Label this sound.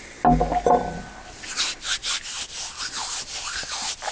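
glass and hands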